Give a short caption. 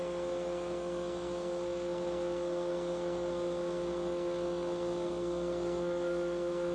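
Yanmar diesel engine driving a Mec 2000 vacuum pump, running steadily with a loud whine while the tank sucks up water.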